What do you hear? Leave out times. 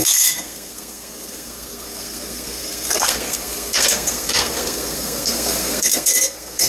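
Glass mason jars clinking and knocking against the wire jar rack and the metal canning pot as they are lowered one by one into boiling water. The clinks come irregularly, sometimes in quick clusters.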